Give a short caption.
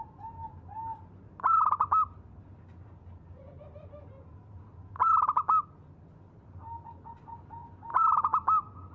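Zebra dove (perkutut) cooing.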